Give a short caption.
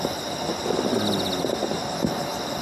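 Fireworks bursting and crackling.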